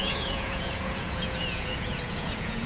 Starlings on Winter evenings in a tree at St. Mary's Butts, Reading, UK - Roosting Starlings
I had noticed on several trips into town that of an evening a certain tree fills with roosting Starlings. The noise is quite amazing of these tiny birds, all gathering in the tree together. In Winter their collected voices offer a sonic brightness to countenance the dismal grey and early darkness of the evenings. To make this recording I stood underneath the tree, very still, listening to the birds congregating in this spot. You can hear also the buses that run past the church yard where the tree stands, and pedestrians walking on the paths that flank it. Recorded with the on board microphones of the EDIROL R-09.
8 January 2015